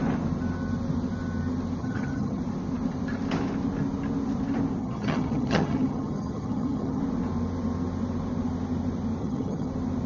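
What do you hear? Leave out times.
Diesel engine of a Komatsu amphibious long-arm excavator running steadily under working load.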